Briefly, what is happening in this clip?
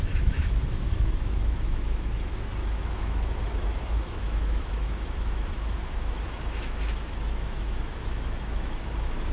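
Low rumble of road and wind noise from a car driving through town traffic, heard on the car-mounted camera's microphone.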